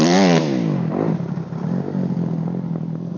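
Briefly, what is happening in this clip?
2007 Kawasaki KX250F dirt bike's 250cc four-stroke single-cylinder engine revving hard and shifting as the bike laps the track. It swells and fades several times as it passes close and pulls away, its pitch rising and falling with each run through the gears.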